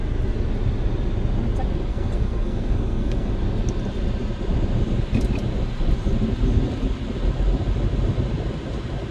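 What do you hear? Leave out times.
Inside a moving car's cabin: a steady low rumble of engine and road noise, with a few faint clicks.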